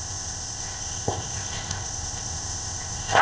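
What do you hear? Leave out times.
Muddy water sloshing and squelching as a hand gropes down a flooded mud crab burrow among mangrove roots. It comes in scattered short splashes.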